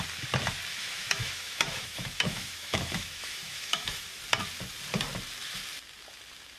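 Fish cake and vegetables sizzling as they are stir-fried in a frying pan, a wooden spatula tossing them with frequent light knocks and scrapes against the pan. About a second before the end, the sizzle drops away.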